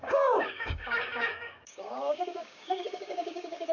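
A voice calls out, with a short low thump about a second in; from about halfway through, a high, quickly pulsing laugh.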